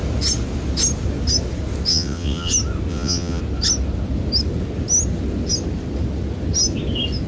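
Red-whiskered bulbul nestlings giving short, thin, high begging chirps, about one to two a second, with a few lower notes a couple of seconds in, over a low steady background rumble.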